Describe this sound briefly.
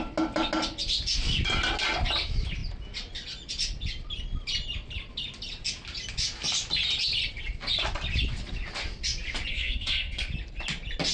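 Birds chirping and calling over many short scrapes and knocks as soil and gravel are packed by hand into a plastic bucket around a dry branch.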